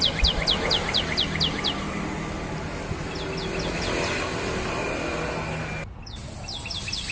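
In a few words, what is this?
bird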